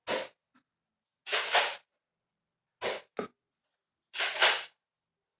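A stuck barrel attachment being wrenched off a Nerf N-Strike Longshot CS-6 blaster, heard as five short, sharp noisy bursts of plastic working against plastic, with quiet gaps between them.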